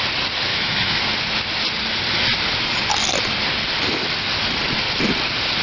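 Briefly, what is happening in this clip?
Cut potatoes frying in hot oil in a frying pan: a steady sizzle.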